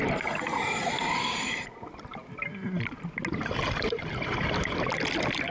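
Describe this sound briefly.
Scuba regulator exhaust heard underwater.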